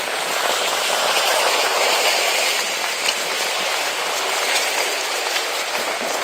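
Shallow lagoon water lapping and trickling around the dock's pilings, a steady watery hiss with a few faint ticks.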